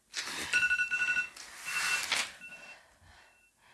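Heavy breathing after a hard kettlebell workout: two long, rushing breaths in the first two and a half seconds, then quieter breathing. A faint high whistle comes and goes through it.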